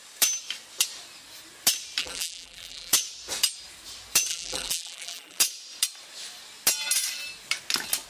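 Small hammer striking a flat steel sword blank on a railway-rail anvil: sharp, ringing metal taps at an uneven pace, about one or two a second. Around two thirds of the way in there is a short clattering rattle of steel blanks as one is put down and another picked up.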